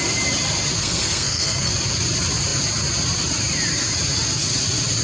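Tropical forest ambience: a steady high-pitched drone of insects over a low rumble, with a few faint, short bird chirps scattered through.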